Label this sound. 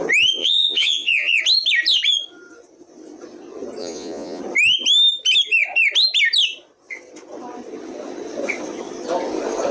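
magpie-robin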